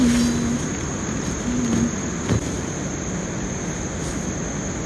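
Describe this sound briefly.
Steady, high-pitched drone of insects in dry hillside grass.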